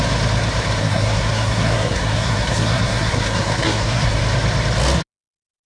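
John Deere 6030 pulling tractor's diesel engine idling steadily at the end of its pull. The sound cuts off suddenly about five seconds in.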